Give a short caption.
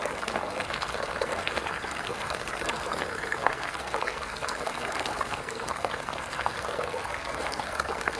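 A stream running steadily, the even rush of flowing water.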